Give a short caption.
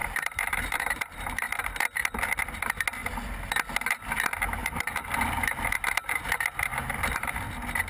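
Airflow rushing and buffeting over the microphone of a camera mounted on a hang glider in flight: a loud, gusty rushing noise with no engine.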